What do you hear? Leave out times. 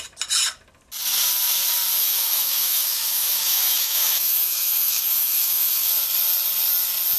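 A bench grinder's spinning wheel grinds a cast-iron part of an antique charcoal iron.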